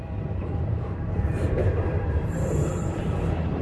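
Freight cars rolling over a steel girder bridge: a steady low rumble of wheels on rail, with a high-pitched wheel squeal that starts about two and a half seconds in and lasts about a second.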